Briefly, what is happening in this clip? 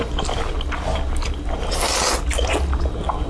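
Close-miked slurping and chewing of noodles: repeated wet slurps and chews, some drawn out, over a low steady hum.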